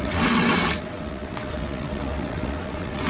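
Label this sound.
drill press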